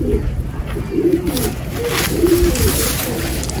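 Domestic pigeons cooing: several low, warbling coos one after another.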